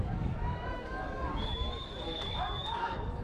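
A referee's whistle blown in one long, steady high note for over a second, the long whistle that calls swimmers up onto the starting blocks, over the chatter of voices around the pool.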